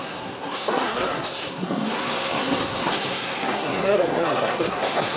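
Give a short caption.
Steady industrial machinery noise of a workshop floor.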